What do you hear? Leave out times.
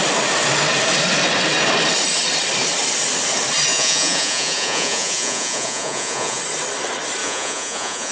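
Czech class 560 (SM 488) electric multiple unit running slowly past along the platform, its wheels clattering with thin, high-pitched squealing.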